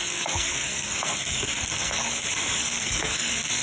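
Diced potatoes and sliced onions sizzling in hot oil in a pot, a steady frying hiss. A few short clicks are heard as the pieces are stirred.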